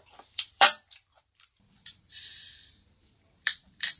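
Aluminium can of Filite Fresh being cracked open, with a short fizzing hiss about two seconds in, amid several sharp clicks and knocks of cans being handled.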